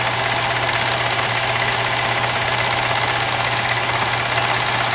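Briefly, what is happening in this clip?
Singer 20U33 industrial zigzag sewing machine.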